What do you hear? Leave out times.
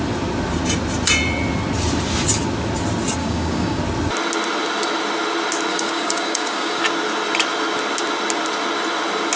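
Light metallic clicks and taps of stainless-steel sheet parts and locking clamps being handled on a steel welding table.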